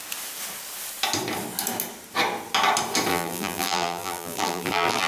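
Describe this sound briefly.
Wrench turning the forcing screw of a door hinge pin puller clamped on a car door hinge, working a tight hinge pin out.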